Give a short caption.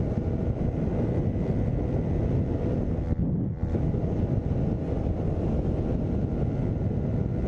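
Suzuki 250 dirt bike accelerating hard, its engine note climbing as it revs up, with a couple of brief dips where it shifts. Heavy wind roar on the helmet microphone runs under the engine throughout.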